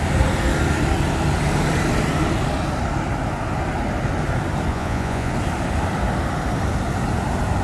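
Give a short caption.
Road traffic on a bridge: motorbikes and cars passing close by in a steady stream.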